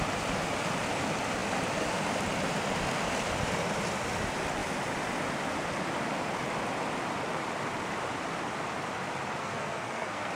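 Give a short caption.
A stream rushing steadily over small rocky cascades.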